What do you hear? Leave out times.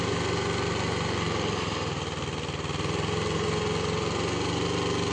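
Petrol engine of a Predator stump grinder running under load while its toothed cutter wheel chews through an old oak stump, a steady engine note under the dense noise of wood being chipped. The load eases and builds a little as the wheel is swept across the cut.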